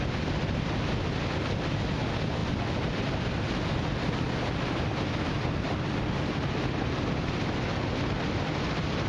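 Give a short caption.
Steady wind rushing over the microphone aboard a boat on open lake water, with water noise and a low, even rumble beneath it.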